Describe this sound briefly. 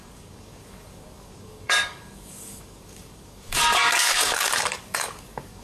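Sledgehammer striking a stack of hard disk drives: two sharp metallic knocks.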